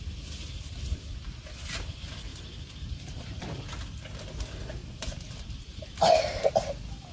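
A person gives a short double cough about six and a half seconds in, over a quiet background with a few faint light clicks.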